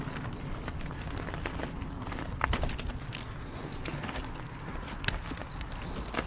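Mountain bike riding down a rocky, loose-gravel trail: a steady rumble of tyres over stones, with scattered sharp clicks and knocks of stones and rattling bike parts, the loudest a little after two and a half seconds in and again near the end.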